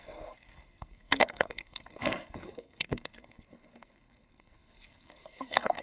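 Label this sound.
water splashing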